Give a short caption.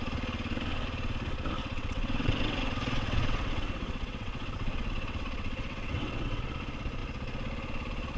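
Off-road motorcycle engine running as the bike rides a bumpy dirt track, holding a fairly steady engine note, over a low rumble from the rough ground and the wind.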